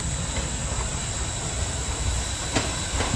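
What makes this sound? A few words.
steam locomotive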